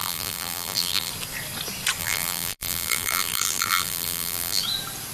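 Metal spoon clinking and scraping against a ceramic plate while scooping food, with a quick cluster of clinks about two and a half to three and a half seconds in. Faint bird chirps in the background.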